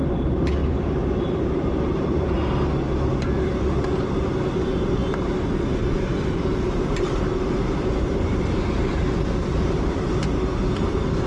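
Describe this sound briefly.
Batter-coated cauliflower pieces deep-frying in a large iron kadai of boiling oil: a steady sizzling and bubbling.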